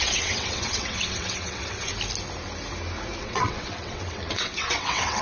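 Water poured into a pressure cooker of sautéed chicken masala, running and splashing into the hot gravy. A couple of short knocks near the end.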